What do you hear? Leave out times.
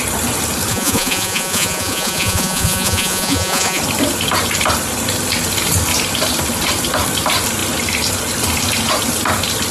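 A kitchen tap running steadily, with scattered sharp knocks and clicks of a knife cutting raw shrimp on a board.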